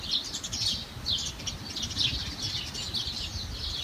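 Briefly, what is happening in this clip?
Small birds chirping.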